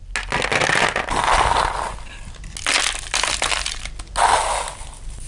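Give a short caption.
Dried herbs, mugwort leaves and shredded dried tangerine peel, crackling and rustling as handfuls are picked up and dropped into a woven bamboo tray. The sound comes as a series of crisp crinkly bursts.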